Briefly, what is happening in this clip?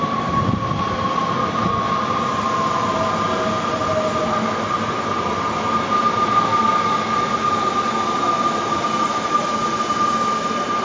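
Siemens Desiro ML (DB class 460) electric multiple unit pulling into a station and slowing. A steady high squeal runs throughout, and a motor whine falls in pitch as the train brakes.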